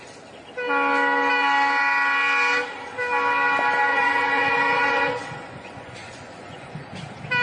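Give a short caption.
WDG5 'Bheem' diesel locomotive's horn honking repeatedly as it approaches.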